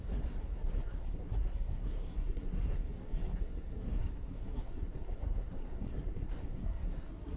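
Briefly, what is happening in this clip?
Cabin running sound of a KiHa 150 single-car diesel railcar, with a Komatsu turbo diesel engine, slowing from about 80 to 60 km/h. It is a steady, deep rumble of wheels on rail with scattered light clicks.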